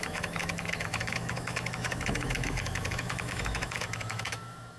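Computer keyboard typing: a fast, uneven run of key clicks over a low steady hum, fading out near the end.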